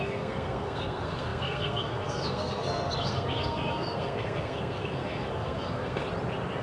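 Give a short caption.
Male oriental magpie-robin singing.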